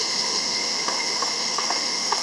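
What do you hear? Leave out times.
Steady, high-pitched chorus of insects, running on without a break, with a few faint ticks scattered through it.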